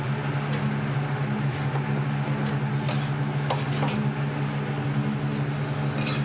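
Steady electric motor hum, with a few faint clicks of the spatula against the steel bowl in the middle.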